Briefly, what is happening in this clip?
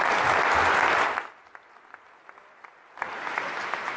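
Audience applauding.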